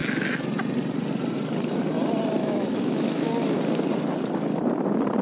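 Small motorbike engine running as the bike rides off, with wind rumbling on the microphone.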